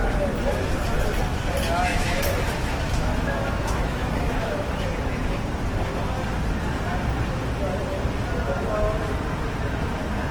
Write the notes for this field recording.
night ambience at landwehrkanal, berlin, wind.